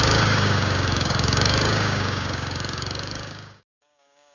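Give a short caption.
Honda HRX217 walk-behind lawn mower engine just after starting.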